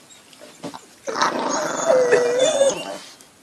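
Chihuahua growling at a larger dog. The growl starts about a second in, lasts about two seconds with a wavering high note in the middle, then stops.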